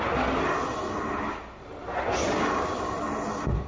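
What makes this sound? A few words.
rug cleaning tool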